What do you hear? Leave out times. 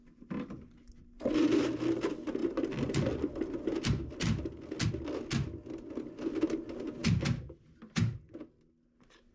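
Drum-type drain-cleaning machine running, its spinning cable clattering and rattling in a PVC cleanout.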